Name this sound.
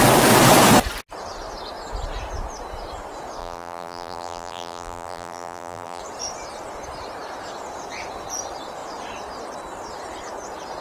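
stream, birds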